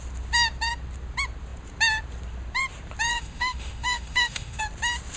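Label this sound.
magpie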